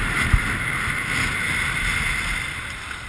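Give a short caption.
Skis sliding and scraping over packed snow on a fast downhill run, with wind rushing over the microphone.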